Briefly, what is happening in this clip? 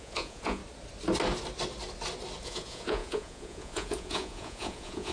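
Clicks, knocks and rattles of the plastic case of an Apple ProFile external hard drive being handled and opened with a screwdriver.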